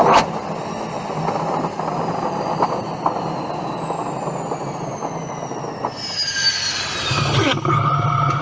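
F-15E Strike Eagle's twin jet engines whining, the high whine falling slowly in pitch as the jet is slowed by a runway arresting cable. A rougher engine sound with a few steady tones takes over in the second half.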